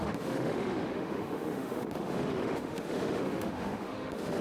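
Fireworks going off: a dense, steady crackle that cuts in abruptly, with sharp cracks scattered through it about once a second.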